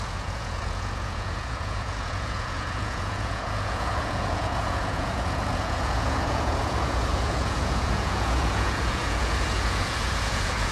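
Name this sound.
steam locomotive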